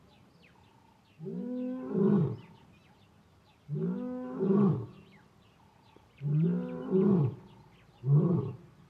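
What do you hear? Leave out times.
Male lion roaring a full bout: a few long, deep moaning roars.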